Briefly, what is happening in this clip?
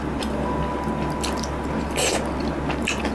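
Close-miked chewing of a chewy piece of glutinous-rice sweet and sour pork: soft wet mouth clicks and smacks scattered through.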